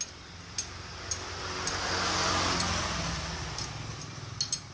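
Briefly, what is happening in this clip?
Ratchet wrench clicking in quick runs as the oil drain bolt on a motorcycle engine is tightened back in after draining the oil.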